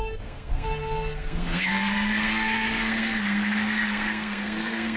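Car engine revving hard while its driven wheels spin on a snow-covered road. About one and a half seconds in, the engine note climbs and holds, slightly wavering, and a loud hiss from the spinning tyres joins it.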